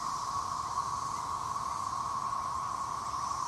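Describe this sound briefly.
Chorus of Brood XIX periodical cicadas (Magicicada): a continuous, steady, high-pitched drone from the massed singing males during their 13-year emergence.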